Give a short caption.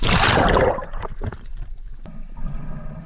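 Water sloshing and gurgling around a camera held at and under the lake surface, with scattered clicks and short bursts of water noise.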